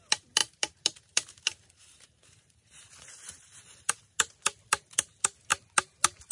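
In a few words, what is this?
knife chopping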